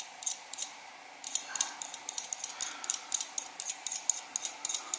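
Scalpel blade scraping brass residue off the tip of a hardened-steel Seitz jewelling reamer: a quick series of faint, light scrapes, about five a second, with a short pause about a second in.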